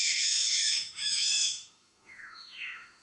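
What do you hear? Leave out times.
High-pitched animal calls.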